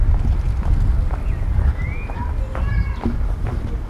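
Footsteps on brick pavement over a steady low rumble, with a few brief high chirps about two and three seconds in.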